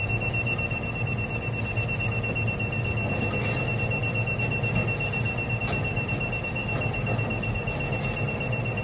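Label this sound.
warning buzzer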